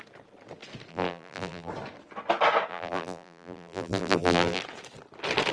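Charcoal briquettes clattering and tumbling into a kettle grill in several bursts as they are poured in.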